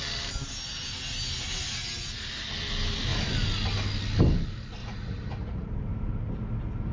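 Angle grinder sharpening the steel edge of a new brick trowel: a harsh, steady grinding hiss for about four and a half seconds, then a single knock, and quieter noise as the grinding stops.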